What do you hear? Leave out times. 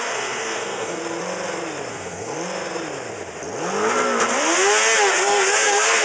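Honda CBR600RR inline-four engine being blipped on the throttle.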